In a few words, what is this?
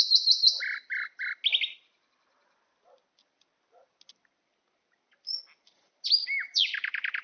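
bird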